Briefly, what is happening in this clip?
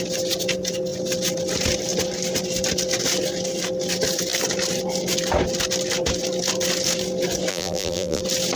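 Gloved hands kneading and shaping Spanish bread dough on a table: crinkling of the plastic gloves and irregular soft taps and thumps of the dough against the surface.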